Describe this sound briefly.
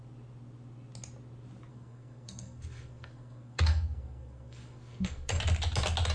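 Typing on a computer keyboard in short bursts of keystrokes.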